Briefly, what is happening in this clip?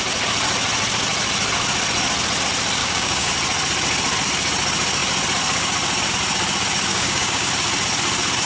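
Band sawmill running, its blade cutting through a wooden slab as it is pushed through: a loud, steady mechanical din of the saw and its drive.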